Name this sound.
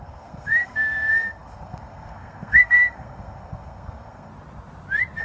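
whistling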